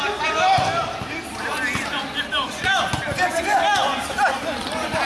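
Voices calling out across a football pitch, with a few dull thumps of a football being kicked about half a second in and around two and a half seconds in.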